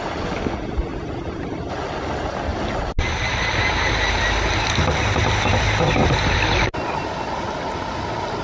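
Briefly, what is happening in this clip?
Steady outdoor background noise, an even rushing hiss.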